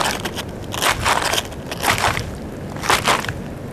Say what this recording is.
Sound effects > Objects / House appliances
Bolsa plastico mojada Honduras
La Tigra was the first national park in Honduras (established in 1980) and provides over 30% of the drinking water for Tegucigalpa.
plastic, park, wet, bag, Honduras, PERCUSIVE